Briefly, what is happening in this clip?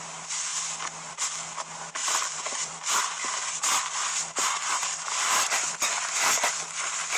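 Slime being pressed, kneaded and scraped by hand in a bowl: wet squishing with dense crackling and clicking.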